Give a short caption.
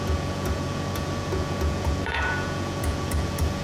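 Hand hammer tapping a red-hot mild steel bar on an anvil to curl a scroll, in a steady run of light taps.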